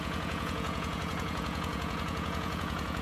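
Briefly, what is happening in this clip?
Kubota tractor's diesel engine running steadily at working speed.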